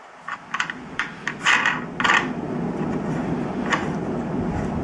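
Light metallic clicks and taps of a nut and washer being turned by hand on a bolt in a wooden clamping jig: a quick run of half a dozen clicks in the first two and a half seconds, then a single click at about four seconds.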